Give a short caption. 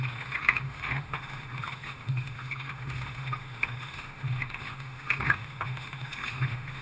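Water lapping and splashing against the hull of a kayak under way, in short uneven surges, over a low steady rumble.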